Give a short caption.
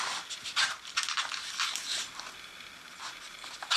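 Dog nosing and pawing at a plastic Nina Ottosson treat puzzle on a wooden floor, shoving its sliding tiles and knocking the plastic board and pieces: a continual irregular clatter of light plastic clicks and knocks, with short pauses.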